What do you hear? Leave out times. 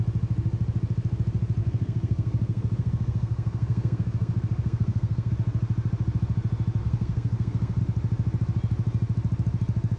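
A nearby engine running at a steady idle, a constant low drone.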